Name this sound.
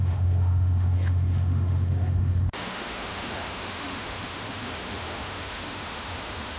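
hum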